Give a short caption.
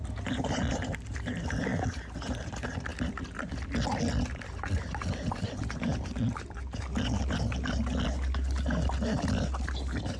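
American pit bull licking and slurping yogurt from a small plastic cup: an irregular run of quick, wet licks and smacks.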